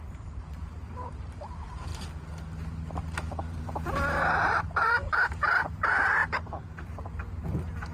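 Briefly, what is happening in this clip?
Domestic hens clucking softly.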